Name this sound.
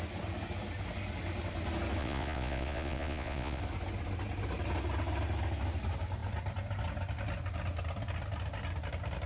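car engine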